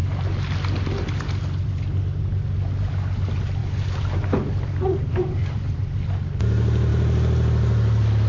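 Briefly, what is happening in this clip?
An engine running steadily at low revs, a low even hum.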